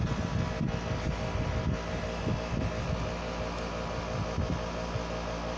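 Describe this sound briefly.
Steady electrical hum.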